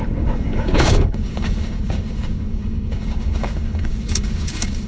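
Hands fitting a quilted window cover over a truck camper's window: light clicks, knocks and rustles, with one loud, brief swish or bump about a second in, over a steady low rumble.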